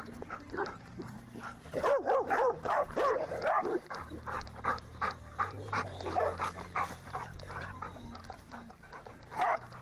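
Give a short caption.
Dogs barking during play.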